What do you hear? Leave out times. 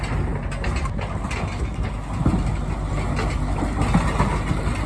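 Yanmar mini excavator's diesel engine running as it loads broken concrete into a tractor trailer, with irregular knocks and clatter of the rubble and bucket throughout.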